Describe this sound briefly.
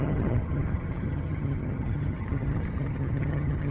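Wind buffeting a rider's body-mounted camera microphone, with the rumble and rattle of a mountain bike rolling over rough trail.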